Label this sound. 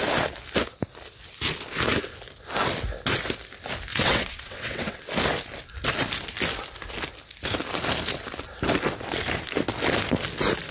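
footsteps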